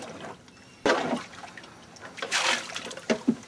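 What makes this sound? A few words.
bailing water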